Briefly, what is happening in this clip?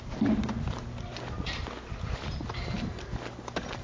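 Footsteps on pavement with scattered light clicks, and two louder low thumps.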